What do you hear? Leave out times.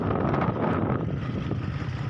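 Motorcycle engine running steadily at road speed.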